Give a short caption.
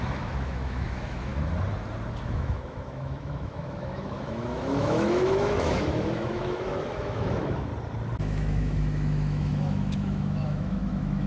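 Lamborghini Huracán V10 running steadily at low revs while it rolls slowly along.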